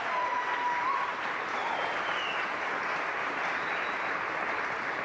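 Audience applauding in an auditorium hall right after a dance ends, a dense steady clapping with a couple of high whistles over it.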